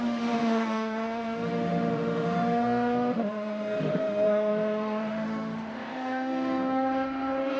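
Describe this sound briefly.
Hillclimb race cars driven hard one after another, engines revving high and falling back in pitch again and again at each gear change as they pass.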